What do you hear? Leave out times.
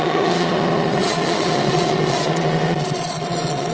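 Metal lathe starting up and running, its cutter taking a cut across the face of a brass flywheel, with a steady whine over a rough scraping as the metal is cut. The body of the cutter is chewing into the brass rather than cutting cleanly.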